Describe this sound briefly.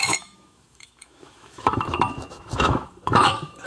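Metal clinks, knocks and scrapes as the aluminium crankcase of an Aermacchi 350 engine is split and its parts handled: a steel puller plate and the freed case half lifted off and set down.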